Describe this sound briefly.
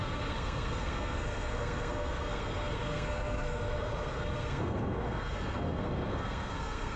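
Talaria Sting R electric dirt bike's motor and chain drive whining under a steady low rush of wind.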